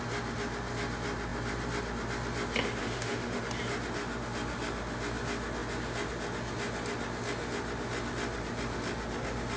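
Metal cooking grate of a charcoal kettle grill being turned on the kettle by its handle: a steady rubbing noise over a low hum, with one light click about two and a half seconds in.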